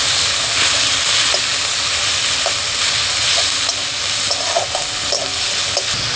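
Chopped tomato and ginger paste sizzling in hot mustard oil in a metal kadai while being stirred with a spatula, with occasional sharp clicks over a steady hiss.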